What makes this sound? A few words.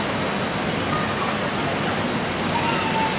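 ambient noise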